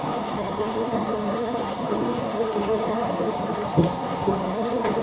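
Steady electrical hum of a switched-on pulse press flex bonding machine, with a few faint light clicks as small parts are handled under its press head.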